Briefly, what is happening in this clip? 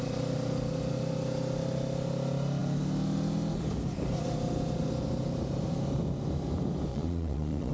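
Kawasaki Z650's parallel-twin engine running under way, holding a steady pitch for stretches and rising in pitch several times as it accelerates through the gears.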